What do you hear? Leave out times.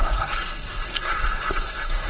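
Dog sled moving over packed snow: a steady rush of runner and wind noise with rumble on the camera microphone, and a few short squeaks and scrapes.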